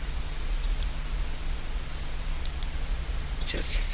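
Computer mouse clicks over a steady low electrical hum: faint single clicks about a second in and near three seconds, then a louder cluster of clicks near the end.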